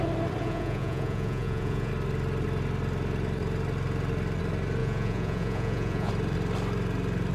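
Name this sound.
trencher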